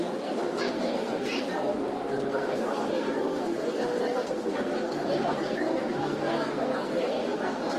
대한민국 서울특별시 서초구 서초동 산130-9 - Seoul Arts Center, Outdoor Cafe
Seoul Arts Center, Outdoor Cafe
예술의전당, 야외 까페